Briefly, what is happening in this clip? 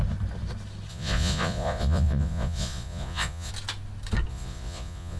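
Irregular small clicks and knocks of hands handling heavy red cable and the metal hardware of a cable joint, a nut and bolt holding two ring crimp terminals together, over a steady low hum.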